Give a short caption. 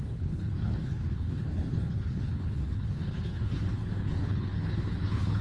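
Quad-bike (ATV) engines running, getting louder as the machines come closer.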